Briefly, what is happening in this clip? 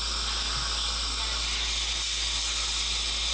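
Surgical suction tip hissing steadily as it draws air and fluid at the extraction and implant site.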